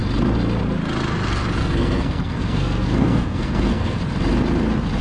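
Yerf-Dog 3203 go-kart's small engine running as the kart drives across snow, its pitch rising and falling with the throttle.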